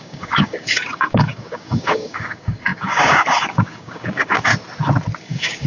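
Hands handling packaging: irregular taps, clicks and short rustles, with a sharp knock about a second in, a longer rustle about two and a half seconds in and a quick run of clicks near the end.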